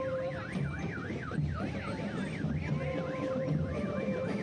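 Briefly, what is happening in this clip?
A siren in yelp mode.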